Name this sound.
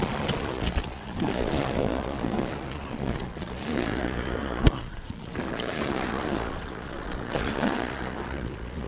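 wind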